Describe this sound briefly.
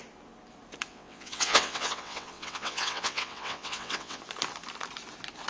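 Scissors snipping open a silvery anti-static plastic bag, with the plastic crinkling and crackling as it is handled in short, scattered bursts.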